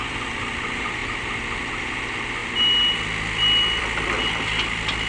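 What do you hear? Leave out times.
Komatsu PC58UU mini excavator's diesel engine running steadily while the machine travels on its tracks.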